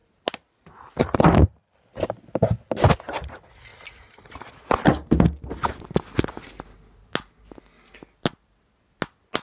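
Handling noise close to the microphone as the phone is moved and gripped: a loud rustle, knocks and scrapes, then a string of sharp, separate taps in the second half, which may be the metal keyring tool tapping against the phone.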